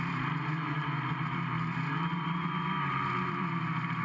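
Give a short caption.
Gaui 500X electric quadcopter's motors and propellers buzzing in flight, heard from a camera on its frame, the pitch wavering as the throttle shifts.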